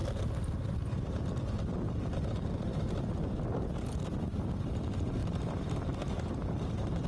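Loud, steady rumble of wind buffeting the microphone, as when moving along an open road.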